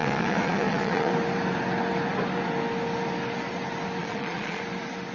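Rail track-laying machine running steadily, its engine and machinery giving an even hum with a steady tone through it, easing off slightly near the end.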